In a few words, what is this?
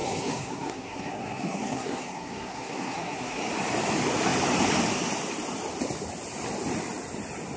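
ocean waves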